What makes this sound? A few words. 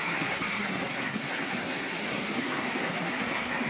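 creek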